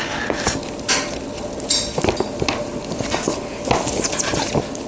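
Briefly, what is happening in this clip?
Paper gift bag rustling and crinkling in irregular bursts, with sharp clicks, as a Siamese cat shifts and paws around inside it.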